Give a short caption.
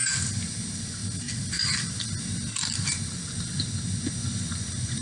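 Metal spoon scooping oatmeal from a ceramic mug.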